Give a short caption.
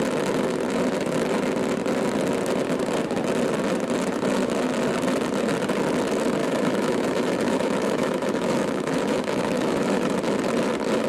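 A dense daytime firework barrage.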